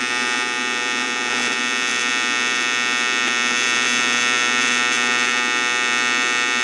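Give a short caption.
AC TIG welding arc on aluminum, buzzing steadily with the AC balance set at about 70% electrode negative.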